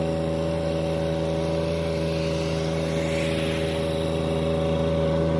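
Compact tractor's engine running steadily at a constant speed, an even drone.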